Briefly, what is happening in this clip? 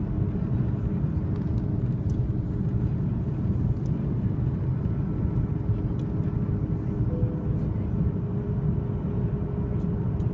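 Aircraft engine and cabin noise heard from inside a passenger plane: a steady low rumble with a faint steady hum over it.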